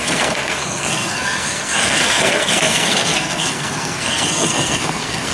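Radio-controlled monster trucks racing on dirt: their motors and gears whine, rising and falling with the throttle, with clattering knocks as they hit ramps and toy cars, loudest about two and a half seconds in and again near the end.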